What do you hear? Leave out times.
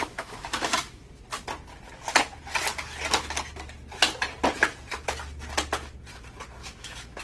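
Trading cards and their cardboard box being handled by hand: a quick, irregular run of light clicks, taps and rustles as the box is opened and cards slide and knock against each other, over a low steady hum.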